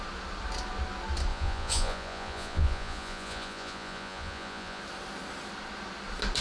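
Small sewing scissors snipping fabric, with soft handling thumps on the cutting mat, over a steady background hum. A sharp clack of something set down comes near the end and is the loudest sound.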